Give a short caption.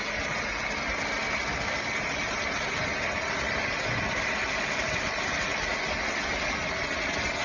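Pressure washer running steadily while its foam cannon sprays, a continuous hissing spray over the machine's running hum.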